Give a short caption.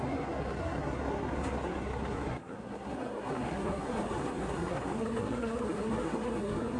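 Tractor-drawn Grimme potato harvester at work: tractor engine and harvester drives running, with soil and potatoes rattling over the conveyor webs.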